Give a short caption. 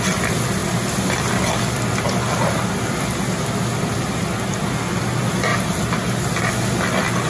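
Thinly sliced shallots sizzling steadily in hot coconut oil in an earthen clay pot, with a metal spoon stirring through them and clicking against the pot now and then.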